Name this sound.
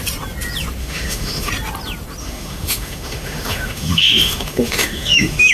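bird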